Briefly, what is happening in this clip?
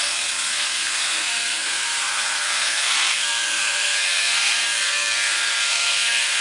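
Philips OneBlade electric shaver buzzing steadily as it is run over foam-covered stubble on the neck, chin and upper lip.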